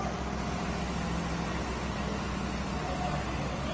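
Large diesel engine idling steadily, a low even hum.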